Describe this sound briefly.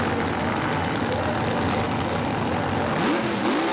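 Two Top Alcohol Funny Car drag racing engines running loudly at the starting line with short revs.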